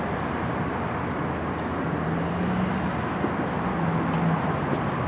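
Steady outdoor traffic noise, with a low engine hum from a vehicle that comes and goes through the middle and ends lower in pitch, and a few faint clicks.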